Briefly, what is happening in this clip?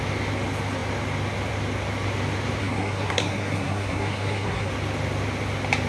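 A running fan hums and hisses steadily.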